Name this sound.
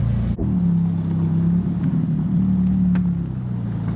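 car engine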